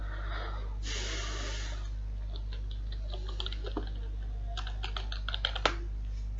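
Computer keyboard typing, faint: a quick run of key clicks in the second half, over a steady low electrical hum.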